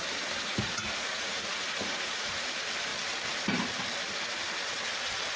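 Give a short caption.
Ackee and saltfish with onions and sweet peppers sizzling steadily in a frying pan.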